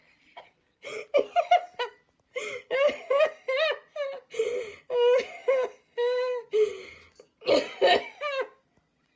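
A woman laughing hard in quick repeated high-pitched bursts with short breaks between them, stopping about a second before the end.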